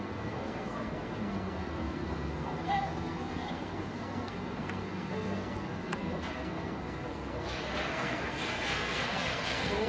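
Distant shouts of footballers calling out on the pitch over a steady low rumble, with a rushing noise coming up near the end.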